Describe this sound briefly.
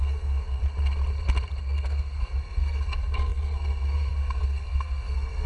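Steady low rumble of wind and riding noise on a GoPro Hero 4 camera's microphone as a mountain bike rolls downhill, with scattered small clicks and rattles from the bike over the trail.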